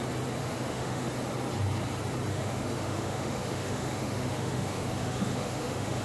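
Steady low hum of a running Borche BU 700 two-platen plastic injection moulding machine, under the constant background noise of a busy exhibition hall.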